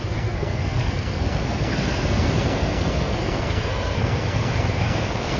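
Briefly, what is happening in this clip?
Sea waves washing onto a sandy beach.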